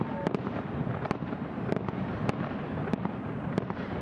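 Fireworks finale: many aerial shells bursting in quick succession, a continuous rumble with sharp pops several times a second.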